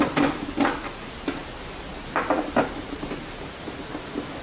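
A few faint scattered clicks and taps of a small bolt being fitted through the corner hole of an acrylic window panel on a 3D printer's frame.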